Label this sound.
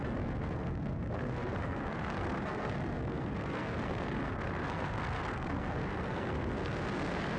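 wind noise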